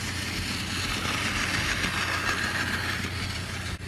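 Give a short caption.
Bachmann HO-scale 4-8-4 Northern model steam locomotive with an old pancake motor, running along the track.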